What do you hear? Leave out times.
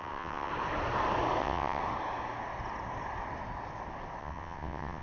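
Road noise of bicycle riding filmed on a GoPro Hero 3: a steady rumble of wind on the microphone and tyres on asphalt.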